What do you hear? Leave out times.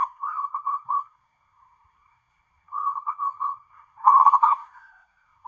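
Zebra dove (perkutut) cooing.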